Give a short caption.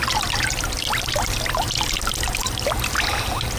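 Water trickling and dripping back into the pond as a large catfish is lifted out of it, a quick scatter of small drips and splashes.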